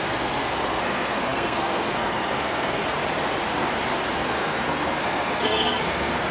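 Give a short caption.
Steady rush of white-water rapids around an inflatable raft.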